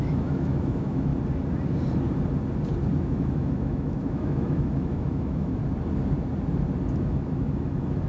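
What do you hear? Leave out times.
Steady drone inside an airliner cabin in flight: engine and airflow noise with a low, even hum.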